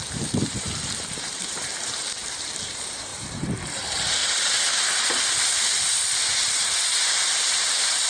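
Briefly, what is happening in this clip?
Bacon, porcini and button mushrooms frying in a cast-iron skillet over a charcoal fire, stirred in the pan.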